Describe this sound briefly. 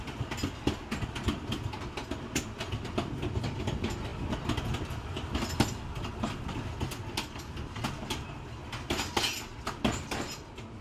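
Narrow-gauge railway carriage rolling along, its wheels clicking and clattering irregularly over the rail joints above a continuous low rumble.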